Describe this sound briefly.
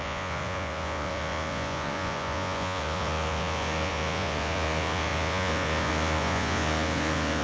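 Cummins ISX15 inline-six diesel of a Kenworth ICON 900 semi truck idling steadily, a low even engine hum.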